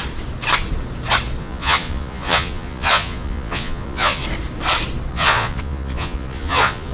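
Footsteps of a person walking on a concrete walkway at a steady pace, about three steps every two seconds, over a low steady rumble.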